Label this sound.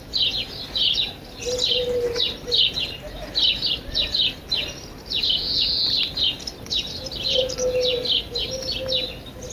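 birds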